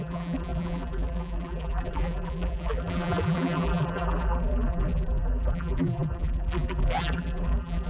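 Kayak on the sea: water splashing and sloshing around the hull, with a few sharp splashes near the end, over a steady rumble of wind on the microphone.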